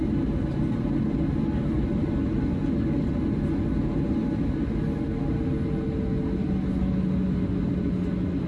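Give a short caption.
Cabin noise of a Boeing 737-800 taxiing: a steady low rumble from its CFM56 jet engines at taxi power.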